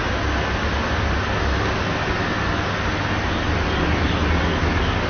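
Steady low rumble with an even hiss over it: constant background noise with no distinct events.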